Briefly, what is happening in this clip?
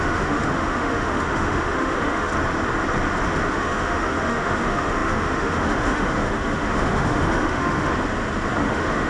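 Lotus Elise being driven, heard from inside the cabin: steady engine and tyre noise.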